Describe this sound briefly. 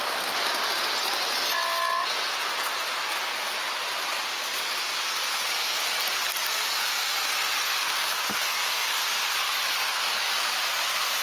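O-gauge model diesel train (a Williams Jersey Central FM Trainmaster pulling hopper cars) running on the layout track, a steady rolling rumble and hiss of wheels and motor.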